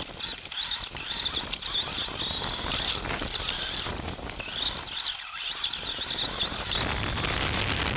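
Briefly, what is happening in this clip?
On-board sound of a Team Associated SC10 radio-control short-course truck driving, its motor and gears whining in a pitch that rises and falls with the throttle, over loud rumbling noise from the chassis and tyres.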